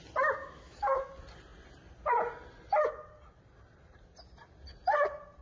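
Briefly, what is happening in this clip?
Spanish hound (sabueso español) giving tongue on a wild boar's scent trail: six barks at uneven intervals, two of them in quick pairs.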